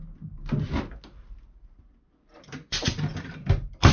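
Several irregular knocks and bangs of framing lumber being worked, the loudest a sharp bang about four seconds in.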